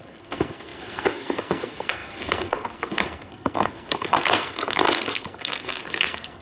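Clear plastic gift wrap crinkling as it is handled, a dense run of irregular crackles that are loudest about three and a half to four and a half seconds in.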